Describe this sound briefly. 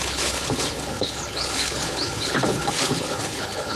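A goat in labour, a kid emerging, gives a few short, faint grunts as she strains. Small birds chirp in the background.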